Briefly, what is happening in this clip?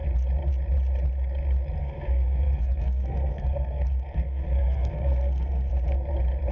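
Steady low rumble of a fat bike rolling over snow on a frozen lake, with wind noise buffeting the camera's microphone and scattered faint ticks.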